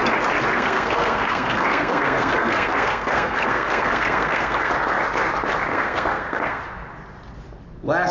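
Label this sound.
applause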